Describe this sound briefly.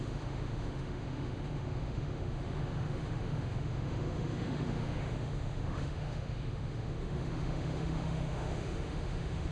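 Steady urban traffic noise from motorbikes and cars, a continuous low rumble.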